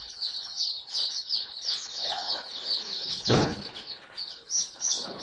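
A box of young desi chicks peeping constantly: many short, high, downward-sliding cheeps overlapping at several a second. A brief thump comes about three and a half seconds in.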